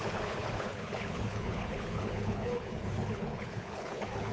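Wind rushing over the microphone on a boat at sea, over a steady low boat-engine hum and the wash of water.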